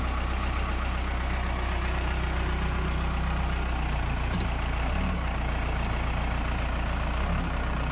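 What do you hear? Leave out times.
Case 580 Super L backhoe's diesel engine running steadily at idle while its freshly refilled transmission is worked in gear to warm up.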